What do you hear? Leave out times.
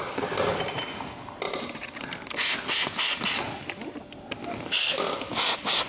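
Spray bottle squirting tack solution under the lifted edge of paint protection film to flush out the soapy slip solution, in several runs of quick squirts.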